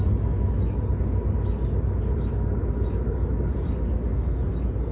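A steady low hum with faint, scattered high chirps over it.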